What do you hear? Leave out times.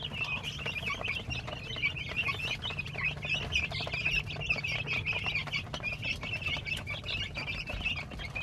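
A brood of young chicks peeping continuously, with many high calls overlapping. A low steady hum runs underneath, and a single brief thump comes late on.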